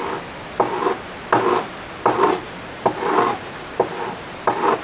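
Pencil tip tapping down and scratching across paper in short shading strokes, a sharp tick and brief scratch about every three-quarters of a second.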